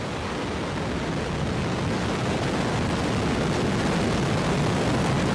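First-stage engines of the Terran 1 rocket at liftoff, nine methane-fuelled Aeon 1 engines: a loud, steady noise of rocket exhaust with a deep low end, slowly growing louder over the seconds.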